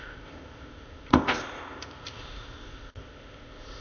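A single sharp metal-on-metal clink about a second in, ringing briefly with a thin high tone, over low shop background noise. It comes from a hand tool against the cylinder head as an easy-out extractor is being used on a broken bolt.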